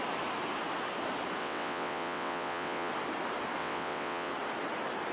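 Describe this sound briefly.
River in flood, its swollen water rushing through the arches of a stone bridge.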